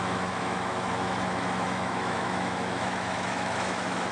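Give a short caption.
White 195 Workhorse tractor's diesel engine running steadily under load, powering a New Holland FP230 pull-type forage harvester that is chopping alfalfa and blowing it into the wagon.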